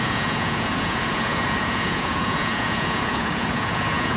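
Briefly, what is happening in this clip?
MV-22 Osprey tiltrotor running its twin turboshaft engines and proprotors. A steady high turbine whine gives way abruptly to a deep rotor drone as the aircraft lifts off and hovers.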